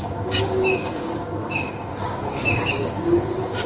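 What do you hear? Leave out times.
Zebra finches chirping.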